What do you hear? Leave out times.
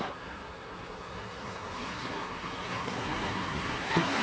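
Surf washing onto a sandy beach, swelling and fading.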